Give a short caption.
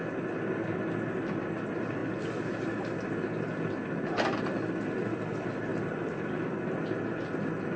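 Beef and chilies simmering in a little water in a steel wok over a gas burner: a steady bubbling hiss.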